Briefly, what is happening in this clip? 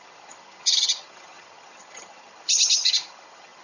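Bearded reedlings calling: a few short, high single calls.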